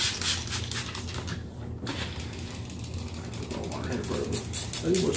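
Hand trigger spray bottle squirted rapidly onto a fabric armrest: a quick string of short hissing sprays, about five a second. They break off about two seconds in and come back more faintly later. A man's voice is heard briefly near the end.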